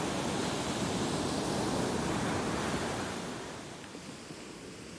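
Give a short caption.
Atlantic Ocean surf breaking and washing up a sandy beach, rising and falling in long surges.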